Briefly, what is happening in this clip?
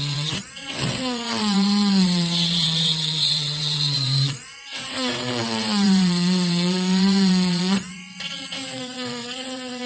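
Pen-style electric rotary tool grinding into cured epoxy resin. Its motor whine slides down in pitch and back up over and over, with a few short breaks.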